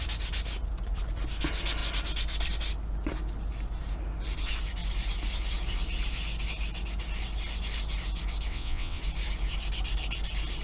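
A sanding pad rubbed in quick back-and-forth strokes over a cured polymer clay (Cernit Pearl) piece, with short pauses about a half and three seconds in. This is the final pad of the sanding sequence, smoothing the surface before buffing.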